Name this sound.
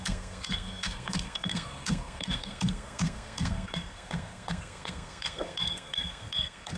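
mortar and pestle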